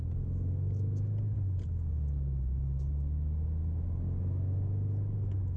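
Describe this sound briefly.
2015 Subaru WRX's turbocharged flat-four engine, running a Stage 1 tune, heard from inside the cabin as the car pulls away gently.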